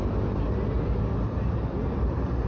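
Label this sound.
bus traffic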